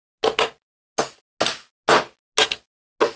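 Sheet-metal capacitor box and its cover clicking and knocking together as the cover is fitted on and the box is handled: about eight short, sharp clicks at irregular intervals.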